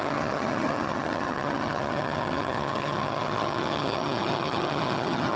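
Haier HWC05XCB 5,000 BTU window air conditioner running on low cool: a steady rush of its fan with a few faint steady tones from the quiet compressor underneath.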